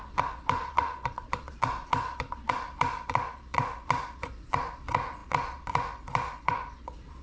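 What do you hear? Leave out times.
Kitchen knife slicing carrots on a plastic cutting board.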